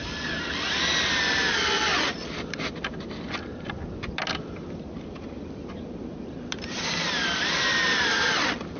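Cordless drill driving gold decking screws into lumber in two runs of about two seconds each, its motor whine bending in pitch as each screw bites and seats. A sharp knock comes about halfway between the two runs.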